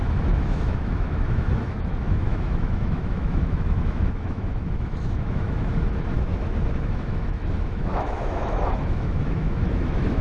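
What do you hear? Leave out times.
Motorcycle cruising at motorway speed: a steady rush of wind on the helmet-mounted microphone over the engine's drone and tyre noise.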